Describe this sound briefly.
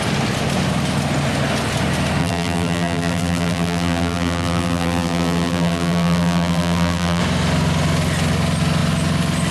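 A small engine running steadily with a low hum.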